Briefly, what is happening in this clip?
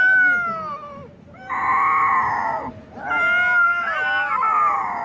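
Cats yowling: a string of long, wavering calls that fall in pitch at their ends.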